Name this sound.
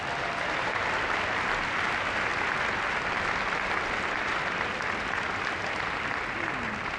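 applause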